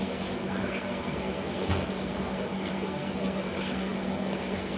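Air conditioner running with a steady hum, and a single small click about two seconds in.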